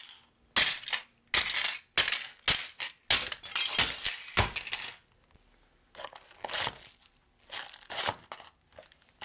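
Hard clear plastic toy water gun cracking and snapping into shards under a stiletto heel, a rapid run of sharp cracks. After a short pause, a small paper box is crushed underfoot with softer crunching.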